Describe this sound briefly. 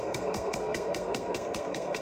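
Hydraulic breaker on a remote-control scale model excavator hammering a concrete slab.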